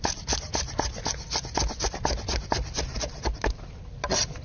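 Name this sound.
knife chopping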